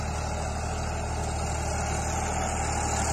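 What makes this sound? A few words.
tractor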